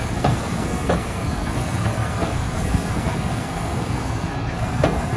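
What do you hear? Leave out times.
Heritage railway carriages running on the rails, heard from an open carriage window.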